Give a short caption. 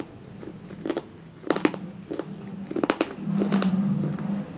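Baked clay chips being bitten and chewed close to the microphone.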